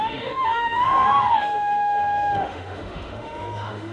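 Several spectators shouting long, drawn-out calls to a climber on the route, the voices overlapping and loudest in the first half, over a steady low hum.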